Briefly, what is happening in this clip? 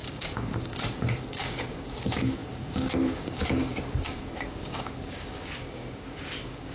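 Kitchen scissors snipping a small hairtail crosswise into chunks on a plastic cutting board.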